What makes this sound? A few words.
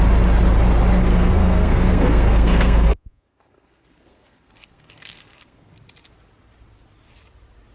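spray can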